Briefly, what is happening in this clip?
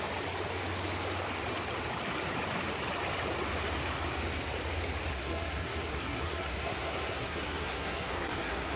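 Shallow rocky creek rushing steadily over riffles and stones.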